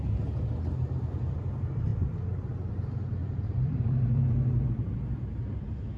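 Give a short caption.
Road traffic.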